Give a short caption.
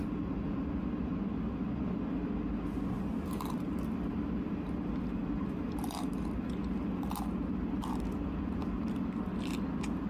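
Crisp lotus root chips crunched between the teeth, sharp crunches at irregular intervals over a steady low hum.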